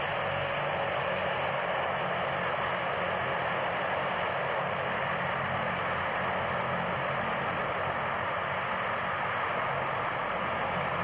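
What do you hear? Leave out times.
Canadair CL-44's four Rolls-Royce Tyne turboprop engines running at taxi power as the aircraft rolls along the taxiway, a steady, unchanging engine noise.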